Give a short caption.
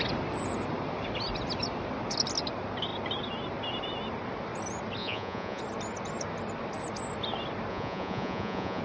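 European robin singing: a long run of short, high, thin warbling phrases and trills with brief pauses between them, over a steady background rush.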